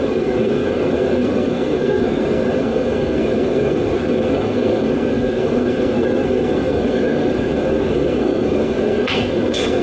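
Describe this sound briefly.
Steady rushing air noise from shop air equipment running without a break while rags and filings are forced out of a brake-cleaner-soaked rear axle tube, with a faint high steady tone.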